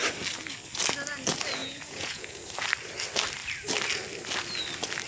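Footsteps walking on a dirt track, irregular crunching steps. A high, short, falling chirp, typical of a bird call, repeats every second or two, with faint voices underneath.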